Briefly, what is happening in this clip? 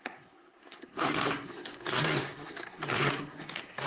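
Pull-cord manual vegetable chopper chopping onions.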